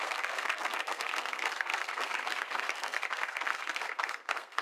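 Applause from a room full of people, steady at first, then thinning out to a few scattered claps near the end.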